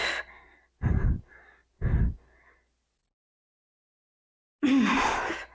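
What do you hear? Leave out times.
A woman's heavy, effortful breathing while doing split squats with heavy dumbbells.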